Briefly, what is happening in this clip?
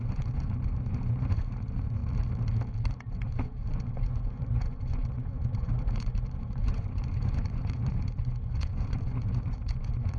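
Wind buffeting the microphone of an action camera on a racing bicycle moving at speed in a pack of riders, a steady rumble mixed with tyre and road noise.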